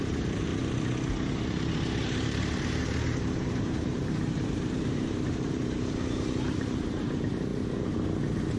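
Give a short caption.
Motorcycle engine idling steadily close by, over the mixed noise of street traffic passing.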